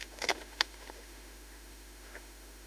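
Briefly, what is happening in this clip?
Spotted hyaena crunching and gnawing buffalo bones close up: irregular sharp cracks and crunches, some in quick runs.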